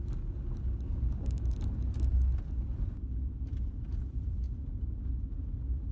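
Car driving along a dirt road: a steady low road rumble with scattered light clicks and ticks.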